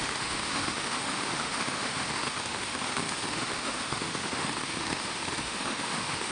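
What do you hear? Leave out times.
Steady rain falling on a rooftop garden, on the leaves of potted plants and the wet roof floor.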